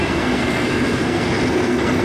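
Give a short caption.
Pair of Crossrail BR 186 (Bombardier TRAXX) electric locomotives passing at the head of an intermodal container freight train.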